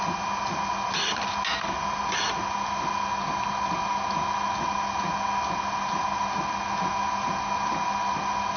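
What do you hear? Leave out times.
Fujifilm Frontier-S DX100 inkjet photo printer running steadily as it prints 4x6 photos, a constant mechanical hum with a steady whine.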